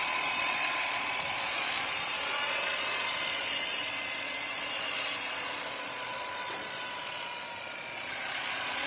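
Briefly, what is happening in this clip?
Art-Tech Falcon 400 CCPM electric RC helicopter in flight: a continuous high-pitched whine from its motor and rotor, sliding up and down in pitch and loudness as it flies about.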